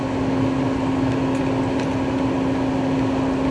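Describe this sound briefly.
Steady electrical hum from a stationary 381-series limited express train standing at the platform.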